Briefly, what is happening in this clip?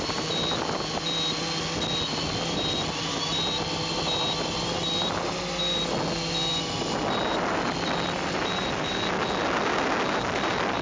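Octocopter's electric motors and propellers whining in flight, picked up by the onboard FPV microphone.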